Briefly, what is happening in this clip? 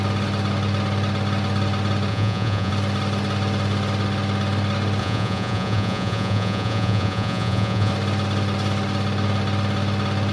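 Super 8 film projector running: a steady, unchanging motor and fan hum.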